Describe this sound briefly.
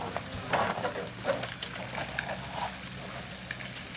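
Truck driving slowly along a rough, grassy dirt logging road: a steady low engine hum under irregular crackling and rustling.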